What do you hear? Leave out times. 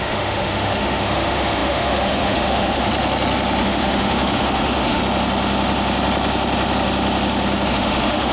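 Broomwade diesel air compressor's Massey Ferguson 135 three-cylinder diesel engine idling steadily.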